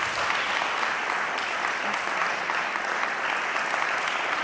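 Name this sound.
audience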